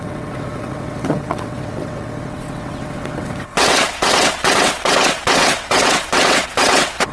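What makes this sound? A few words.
gun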